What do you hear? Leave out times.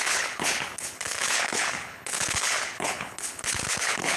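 Consumer fireworks going off in a long barrage.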